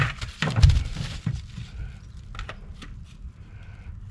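Plastic nippers snipping and cracking bits off a Ford Bronco plastic trim piece: a series of sharp cracks and snaps, loudest in the first second. The plastic is being trimmed where it rubs against the new LED tail light.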